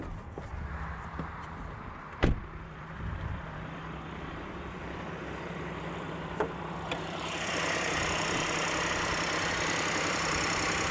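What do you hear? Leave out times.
Renault Rafale E-Tech Full Hybrid 200's 1.2-litre three-cylinder petrol engine running.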